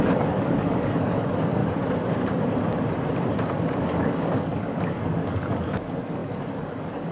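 Thunderstorm: rain falling steadily under a low rumble of thunder that slowly fades away.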